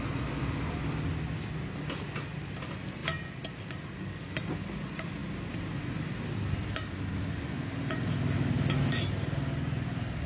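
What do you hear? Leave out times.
Metal spoon and fork scraping and clinking against a glass plate as the last of a meal is eaten.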